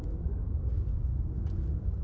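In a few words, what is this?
footsteps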